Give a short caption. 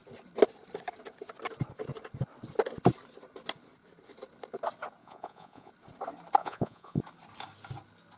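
A screwdriver taking the screws out of the back of a plastic portable DAB radio, with irregular clicks, taps and scrapes of the plastic casing being handled.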